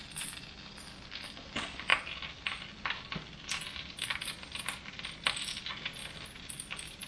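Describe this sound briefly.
Fat and juices from a rotisserie chicken crackling and popping in a hot foil drip pan on a gas grill: irregular sharp pops, sometimes several close together, over a faint steady background.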